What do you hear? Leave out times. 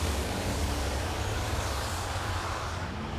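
Audi e-tron Spyder concept car driving.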